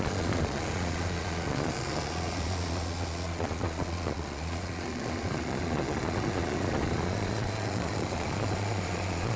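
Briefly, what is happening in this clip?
Motorcycle engine running steadily while the sidecar rig rides along a country lane, with wind and road noise over it.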